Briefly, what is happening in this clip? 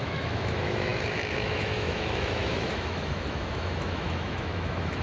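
Steady rumble of distant traffic.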